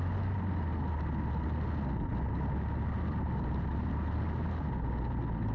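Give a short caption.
Quarter midget race car's single-cylinder Briggs & Stratton Animal engine running steadily at speed, heard from on board the car, its pitch wavering slightly.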